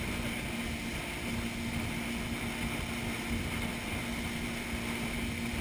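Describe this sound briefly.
Motorboat engine running steadily while towing, a constant hum over the rush of the wake and wind on the microphone.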